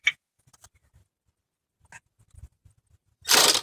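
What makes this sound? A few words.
impact driver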